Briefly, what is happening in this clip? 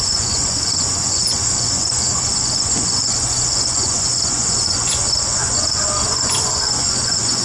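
Steady, high-pitched chirping of insects in a continuous, finely pulsing chorus.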